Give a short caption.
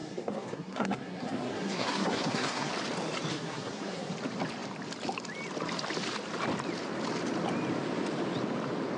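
Sea water rushing and sloshing around a fishing kayak's hull as it rides in through breaking surf, with wind buffeting the microphone.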